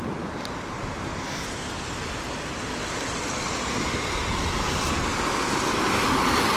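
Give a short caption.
Road traffic running.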